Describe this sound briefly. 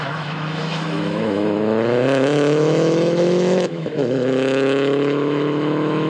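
Rally cars at full stage speed: engines revving hard through the gears as they pass.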